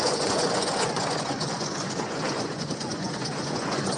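A dense, steady din of film battle sound, a rumbling noise with crowd voices mixed in and no single sound standing out.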